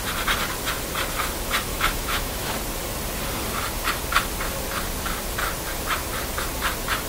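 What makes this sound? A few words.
paintbrush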